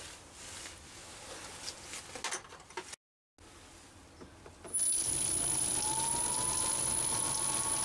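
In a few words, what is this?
lathe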